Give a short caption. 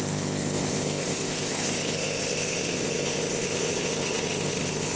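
John Deere 112 garden tractor's single-cylinder Kohler engine running steadily while mowing, its note wavering slightly up and down under the load of the mower deck.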